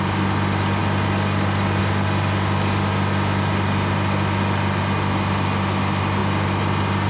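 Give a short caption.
Supercharged two-stroke Detroit Diesel 4-71 four-cylinder running steadily, driving a Frick sawmill's large circular head saw.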